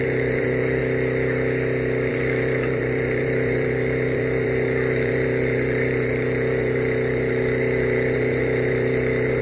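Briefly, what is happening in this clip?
A small engine running at a steady speed, a constant drone that does not rev up or down.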